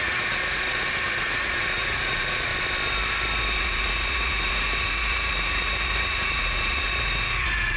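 Whine of an MJX F645 RC helicopter's motors and rotor, picked up by the camera mounted on the helicopter itself, running steadily in flight and shifting in pitch near the end.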